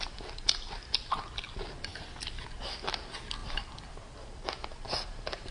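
Close-miked chewing of a mouthful of rice, with many irregular wet mouth clicks and smacks.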